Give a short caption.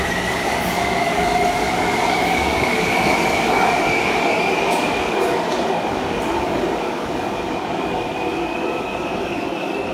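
Taipei Metro C321 train pulling out of the station and accelerating into the tunnel. The motors' whine rises steadily in pitch over the rumble of the wheels.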